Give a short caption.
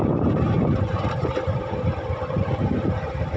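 Motorcycle ridden along a path, its engine mixed with a loud rushing noise on the microphone.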